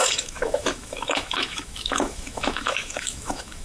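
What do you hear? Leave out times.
Close-miked chewing of soft beef spinal cord: wet, sticky mouth clicks and smacks coming thick and fast.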